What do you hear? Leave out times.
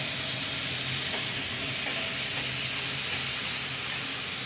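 Locomotive-hauled MÁV-Start passenger coaches rolling past.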